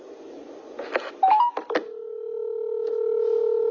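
Phone call tones: a click, a quick rising run of short beeps, then a steady tone that grows louder for about two seconds and cuts off suddenly.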